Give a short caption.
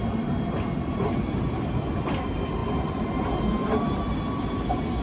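Alstom Citadis 305 tram running on its rails: a steady low rumble with a few scattered clicks and a faint steady whine.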